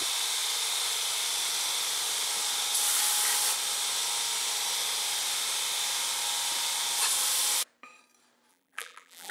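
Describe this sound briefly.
Belt grinder running with a steel plane iron being ground flat against the abrasive belt: a steady rasping hiss.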